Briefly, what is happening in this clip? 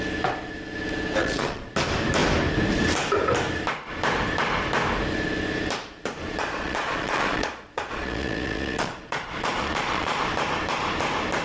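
Metal hand tools knocking and tapping on an Aisin AW450-43LE transmission case in several bursts of quick taps while the front oil pump is being worked loose, over a steady background hum.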